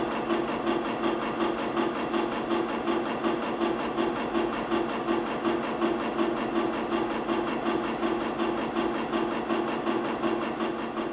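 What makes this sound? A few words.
winding machine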